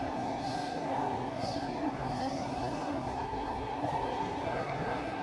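SMRT C151A metro train running, heard inside the carriage: a steady rumble with a constant hum, a few soft hisses, and thin high whining tones coming in about three and a half seconds in.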